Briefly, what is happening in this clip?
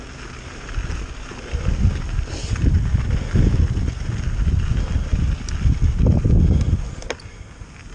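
Pivot Firebird full-suspension mountain bike descending rocky singletrack: tyres rolling and rattling over dirt and rock, the bike clattering, and wind on the microphone in gusts.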